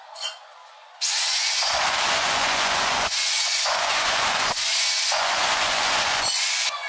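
Handheld angle grinder starting about a second in and cutting through square steel tubing, a loud steady grinding that deepens in three stretches as the disc bites into the metal, then stops near the end.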